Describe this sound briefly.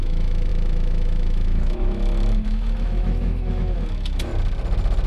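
Manitou telehandler's diesel engine running hard under load, heard from inside the cab, as the machine sits bogged down in soft, muddy ground.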